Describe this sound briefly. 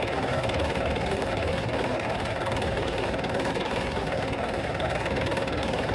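Film projector running steadily: an even motor hum with the mechanical rattle of the film being pulled through.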